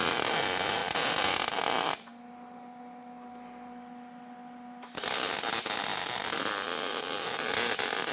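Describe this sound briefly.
Electric welder welding nuts onto broken bolt stubs so they can be backed out.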